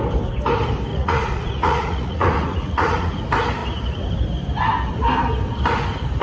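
A dog barking repeatedly off in the distance, about two barks a second, with a short pause midway.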